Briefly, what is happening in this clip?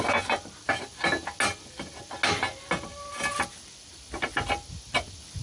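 Irregular metallic clinks and knocks of steel linkage arms and pins being handled and fitted onto a backhoe boom.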